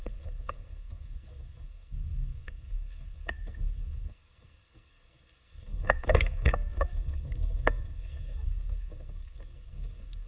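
A fish striking a topwater lure with a splash, then splashing and thrashing as it is fought to the kayak and leaps clear of the water, over a low rumble with scattered sharp clicks; the busiest, loudest part comes about five and a half seconds in.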